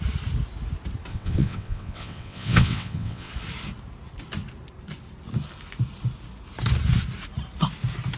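Handling noise from a padded plastic mailer envelope being slid and handled on a cardboard surface: scattered rustles and light knocks, with a louder rustle about two and a half seconds in.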